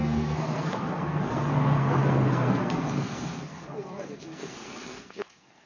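A car passing by: a low engine hum and a rush of tyre noise that swell to their loudest about two seconds in, then fade away.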